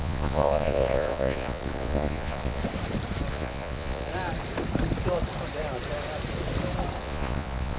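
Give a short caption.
Steady wind rumble buffeting the microphone over water rushing along the hull of a sailboat under way under sail.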